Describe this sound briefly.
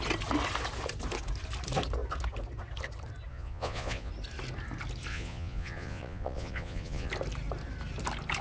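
A thin stream of water splashing into a plastic tub of long cucumbers while hands rub and jostle them in the water, with small knocks and splashes.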